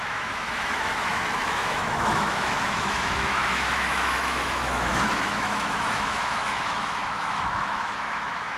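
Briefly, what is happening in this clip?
Airbus A340-300's four CFM56 turbofan engines at take-off power as the airliner begins its take-off roll.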